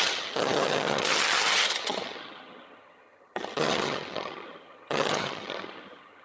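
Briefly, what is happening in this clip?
NICO Bling Bling 146-shot compound firework cake, about 30 mm calibre, firing.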